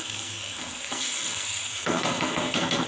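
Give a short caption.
Chicken pieces frying in a wok of spiced yogurt masala, sizzling steadily, while a slotted spatula stirs them and knocks and scrapes against the pan. This is the bhuna stage, where the chicken is fried until its moisture cooks off and the ghee separates.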